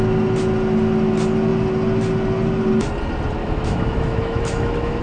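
Tractor engine running steadily while driving on the road, heard from inside the cab, with a steady hum whose pitch shifts slightly higher about three seconds in.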